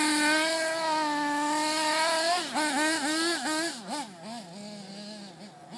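The .32 nitro engine of a 1/8-scale 4WD RC truggy, held at high revs for about two and a half seconds, then blipped through a quick series of short revs that settle lower and fade as the truggy pulls away.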